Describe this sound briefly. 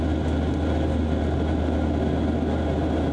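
Steady cabin drone of a Boeing 737-800 climbing after takeoff: its CFM56-7B turbofan engines heard through the fuselage from a seat beside the engine, a deep even rumble with a few faint steady tones above it.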